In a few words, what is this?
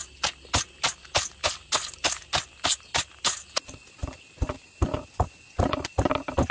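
pestle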